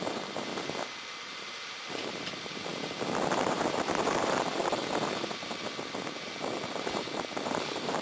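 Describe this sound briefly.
A burning semi-trailer truck with a fire engine's motor running steadily.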